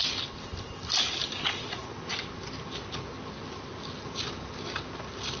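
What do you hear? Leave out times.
Hands squishing and squeezing fluffy slime, making sharp wet clicks and pops that come in clusters.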